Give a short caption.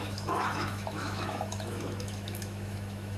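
Beer being poured from an aluminium can into a stemmed glass.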